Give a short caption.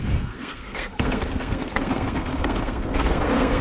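Mountain bike ridden fast down a dry dirt trail: wind buffeting the camera's microphone over the tyres rumbling on the hardpack.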